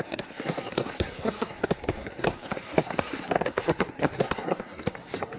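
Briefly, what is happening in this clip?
Fireworks and firecrackers going off continuously: a dense, irregular crackle of many rapid overlapping bangs, with louder single reports from bursting aerial shells.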